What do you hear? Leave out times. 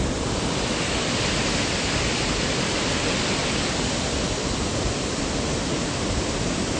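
Waterfall pouring into its plunge pool.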